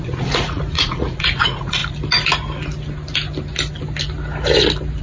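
A person chewing a handmade chicken meatball, a firm, crunchy kind, close to the microphone: soft, irregular wet clicks of the mouth. There is one longer, louder sound a little before the end.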